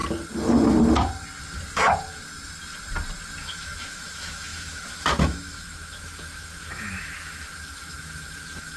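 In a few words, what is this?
knife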